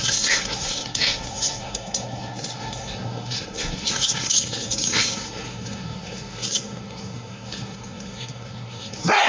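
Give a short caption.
A dachshund and a shaggy-coated dog play-fighting: short barks and yips over scuffling.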